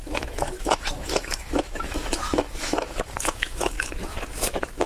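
Close-miked chewing of braised pork crescent bone (cartilage) meat: irregular wet mouth and biting sounds, several a second.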